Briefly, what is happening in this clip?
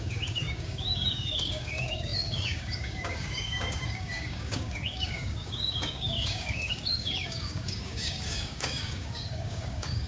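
Small birds chirping and twittering in many short, quick, sweeping notes, with a few faint clicks, over a steady low hum.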